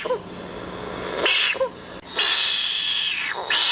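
Frogs screaming in distress: four shrill, raspy cries, short ones at the start and about one and a half seconds in, a longer one from about two and a half seconds, and another just before the end.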